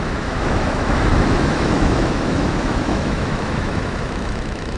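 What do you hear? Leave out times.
Airflow rushing over an onboard camera's microphone on an electric RC glider in flight.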